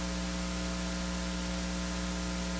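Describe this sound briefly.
Steady electrical mains hum with a row of fixed overtones and a hiss over it, unchanging throughout: hum and static in the audio line.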